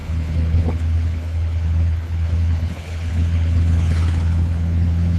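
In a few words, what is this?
car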